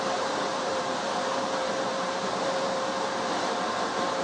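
Cooling fans of an FA2K 2 kW FM power amplifier running while the amplifier is on air at about 1.6 kW output: a steady rush of air with a faint steady tone in it.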